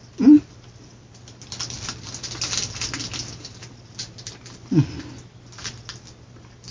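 Mouth sounds of someone chewing a cola-flavoured gummy candy: a spell of fine wet clicks and smacks, with two short hummed 'mm' sounds, the loudest about half a second in and a second one falling in pitch about five seconds in.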